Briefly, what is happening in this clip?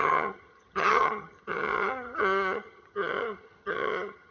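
Reindeer grunting.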